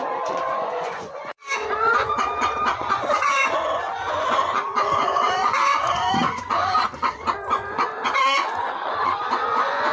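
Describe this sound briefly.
A flock of brown laying hens clucking and calling over one another, with scattered sharp clicks mixed in.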